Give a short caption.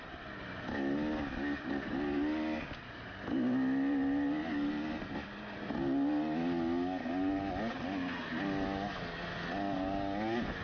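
2024 KTM 300 XC-W two-stroke engine with an FMF Fatty pipe and Powercore silencer, revving up and down constantly under throttle.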